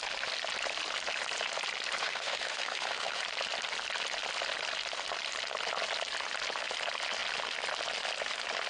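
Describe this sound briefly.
Whole fish frying in hot oil in a pan: a steady sizzle thick with fine spitting crackles.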